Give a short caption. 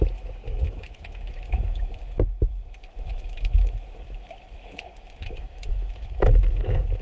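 Underwater sound picked up through an action camera's waterproof housing on a speargun during a breath-hold dive: a heavy low rumble of water moving past the housing, with many short knocks and clicks from the diver's movements and gear.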